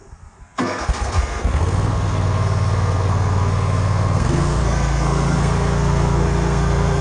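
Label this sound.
mower engine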